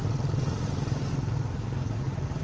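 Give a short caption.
A small engine running steadily at idle: a continuous low drone with a fast, even pulse.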